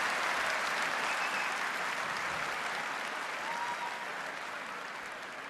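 Audience applauding, the applause dying away over the last couple of seconds.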